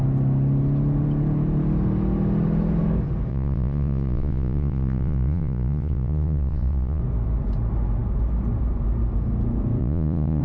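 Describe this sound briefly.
VW Golf 7 GTI TCR's turbocharged 2.0-litre four-cylinder heard from inside the cabin, driven hard on track. The engine note climbs steadily under acceleration several times, each climb ending in a sudden drop in pitch, over a constant rumble of tyre and road noise.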